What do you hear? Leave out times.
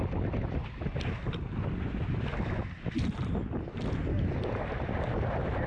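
Wind buffeting the microphone over water rushing and splashing against the hull of a Weta trimaran under sail, a steady rush broken by frequent short splashes and knocks.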